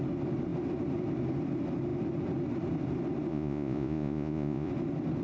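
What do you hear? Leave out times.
Steady cabin drone of a Boeing 737-800 in flight, heard from inside the passenger cabin: its CFM56-7B24 jet engines and the rush of air make an even, low rumble that does not change.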